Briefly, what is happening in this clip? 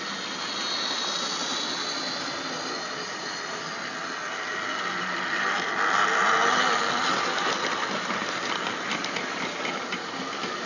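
Model railway goods train running on the track, its wheels rattling over the rails and the locomotive's small electric motor humming steadily.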